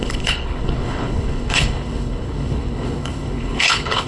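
A few short, sharp clicks from a bamboo skewer being handled and laid down on a granite countertop. The loudest click is about half a second in, and there is a louder pair near the end.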